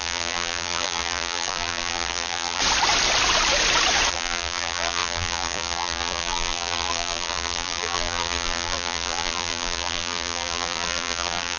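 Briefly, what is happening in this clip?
Shallow woodland stream flowing, a steady faint rush of running water.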